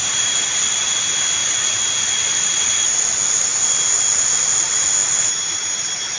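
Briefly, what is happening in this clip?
Steady rain, an even hiss, with a thin, continuous high-pitched whine over it.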